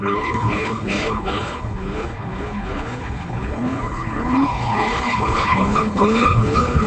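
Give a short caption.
BMW E30 doing a burnout.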